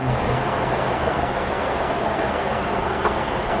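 Steady, even hiss of background room noise with no speech, starting after a brief silent gap.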